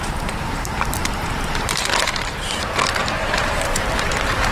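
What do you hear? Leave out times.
Crinkling and rustling of a plastic zip bag of ice as it is handled and opened.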